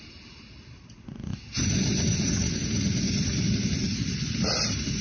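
Coleman 533 dual-fuel pressurised stove burner, nearly silent at first, then coming up about one and a half seconds in to a steady rushing hiss as it is turned up to full. The owner thinks the stove needs a service.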